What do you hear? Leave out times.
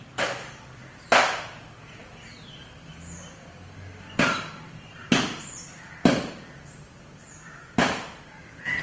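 Birds chirping with short, scattered calls.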